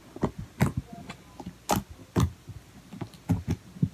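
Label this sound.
slime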